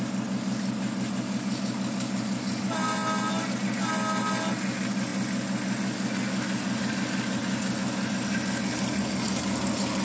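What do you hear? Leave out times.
Diesel locomotive sound from a model train: a steady engine drone.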